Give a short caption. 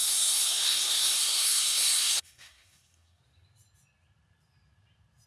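Cordless angle grinder with a cutoff wheel cutting through galvanized steel pipe.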